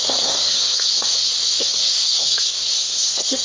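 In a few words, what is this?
insects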